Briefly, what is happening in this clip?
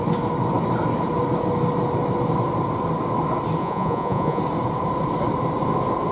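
Cabin running noise of a London Underground D78 stock District Line train under way: a steady rumble of wheels on track with a steady whine over it and a few faint clicks.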